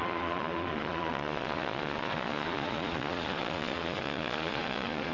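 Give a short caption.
Emirates Airbus A380-861's four Engine Alliance GP7270 turbofans at takeoff thrust during the initial climb: a loud, steady rush of jet noise.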